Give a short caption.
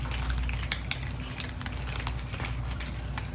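Many cats crunching dry kibble together: a dense crackle of small clicks with a few louder clicks, over a steady low rumble.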